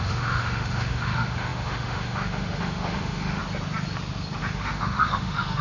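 Ducks quacking irregularly in the background over a steady low hum.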